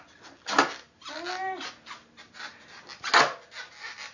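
Skateboard on a concrete floor: two sharp clacking scrapes, about a second in and again about three seconds in. Between them comes a short pitched sound that rises and then falls.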